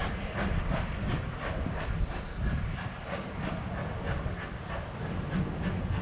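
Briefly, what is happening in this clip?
Steam locomotive pulling away.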